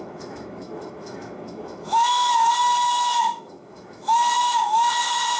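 Model Stirling Single locomotive running with steady exhaust beats, then its whistle blown twice, each blast lasting about a second and a half, the second starting about half a second after the first ends.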